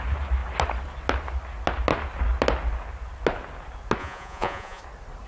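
Fireworks shell launch: the end of a loud mortar boom at the very start with a low rumble after it. Then a string of about nine sharp cracks over the next four seconds, thinning out toward the end, from the small effect charges attached to the shell's rising tail.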